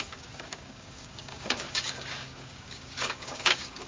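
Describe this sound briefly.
Scattered light clicks and taps from a car's hood release cable being worked by hand through the front end behind the radiator, over a steady low hum.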